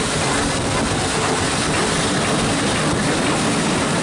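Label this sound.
steam locomotive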